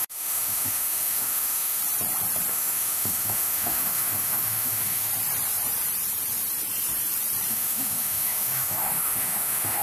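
Squid rings and chopped vegetables sizzling in a hot oiled wok as they are stir-fried with a wooden spatula: a steady hiss with a few faint scrapes.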